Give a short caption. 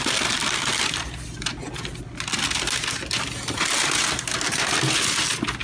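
Tissue paper rustling and crinkling inside a cardboard shoebox as the wrapping is pulled back, in two long spells.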